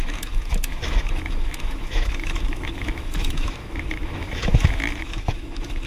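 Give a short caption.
Mountain bike rolling down a dirt and gravel trail: tyres crunching and the bike rattling and knocking over bumps, with a steady wind rumble on the handlebar camera's microphone.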